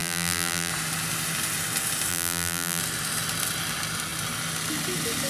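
Kefir pancake batter sizzling steadily in a frying pan greased with vegetable oil over a medium gas flame, as the freshly poured blin cooks.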